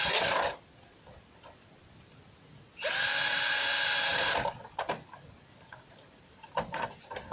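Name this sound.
cordless drill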